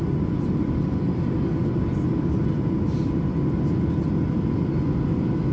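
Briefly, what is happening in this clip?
Steady cabin noise inside a Boeing 737 MAX 8 airliner in flight: the low drone of its CFM LEAP-1B engines and the rush of air past the fuselage, with a thin steady whine above it.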